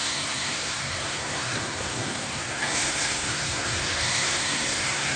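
Banana pieces sizzling steadily in ghee and jaggery syrup in a small pan, the syrup cooking down to a thick coating on the fruit.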